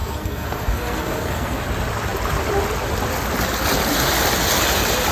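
Seaside ambience: wind rumbling on the microphone over a steady wash of sea water on the shore rocks, growing slightly louder in the second half.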